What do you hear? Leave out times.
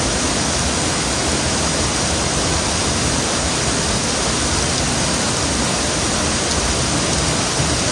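A narrow waterfall dropping off a shale cliff into a plunge pool, giving a steady, unbroken rush of falling and splashing water.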